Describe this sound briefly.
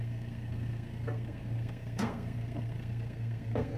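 John Deere mini excavator's engine running steadily with an even throb, while the steel dump hoist box clanks in the pickup bed, about five sharp metal knocks.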